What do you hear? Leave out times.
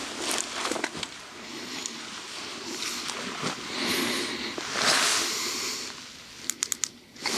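Crunching and rustling of footsteps through dry marsh grass, swelling and fading.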